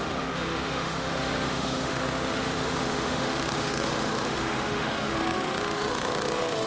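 Walk-behind flail mower's engine running steadily under load as the flail rotor chops through tall grass.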